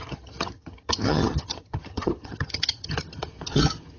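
Hands handling a shrink-wrapped cardboard trading-card box and picking at its plastic wrap: crinkling and rustling with a string of sharp taps and clicks, the loudest a knock near the end.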